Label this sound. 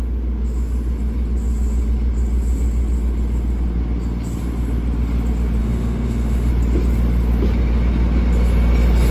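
train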